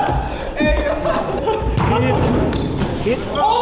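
Basketball bouncing on a hardwood gym floor, a few sharp thuds about a second apart that echo in the hall.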